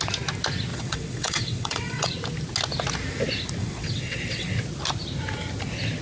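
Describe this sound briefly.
Die-cast model cars being handled and moved on carpet: scattered small clicks and taps with soft scraping.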